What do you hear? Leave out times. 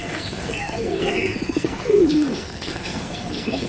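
A flock of domestic pigeons cooing over and over, low warbling calls overlapping one another, with a few short sharp clicks now and then.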